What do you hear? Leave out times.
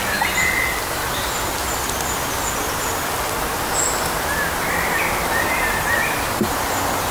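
Riverside ambience: a steady hiss of flowing water with birds singing.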